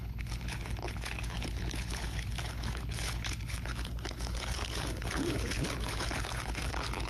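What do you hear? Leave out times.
Plastic mailer bag crinkling and rustling with many quick crackles as it is handled and pulled open by hand.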